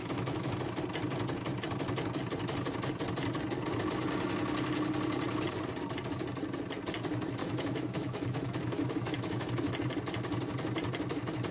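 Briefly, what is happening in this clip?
CNY portable computerised embroidery machine stitching a design.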